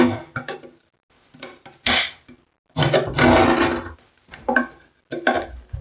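Steel pliers gripping and working the hinge pin out of an antique metal paper punch: a series of metal clicks and knocks, the sharpest about one and a half seconds in, with a stretch of scraping and rubbing a second later.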